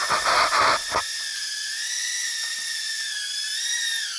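Floureon FX10 micro quadcopter's tiny motors and propellers whining in flight, the high-pitched whine wavering up and down as the throttle changes, dipping near the end. Loud rustling handling noise on the microphone in the first second.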